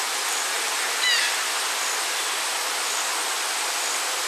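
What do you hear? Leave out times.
Steady rain falling, an even hiss.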